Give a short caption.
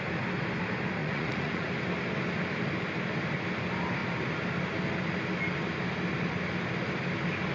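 Steady cabin noise inside a Boeing 787-8 Dreamliner on the ground: a constant rush of air with a low hum.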